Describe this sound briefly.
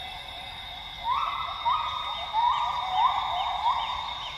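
Northern grey gibbons (Hylobates funereus) singing.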